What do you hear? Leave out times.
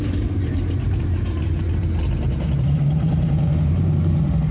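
A car engine running close by.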